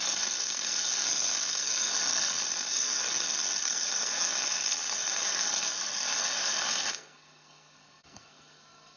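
Wire-feed welder laying a continuous bead on a steel crossmember plate: a loud, steady crackling hiss. It cuts off suddenly about seven seconds in, leaving only a faint low shop hum.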